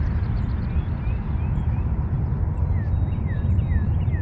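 A steady low rumble of wind on the microphone, with a bird chirping over it in a run of short sliding notes, about three a second in the second half.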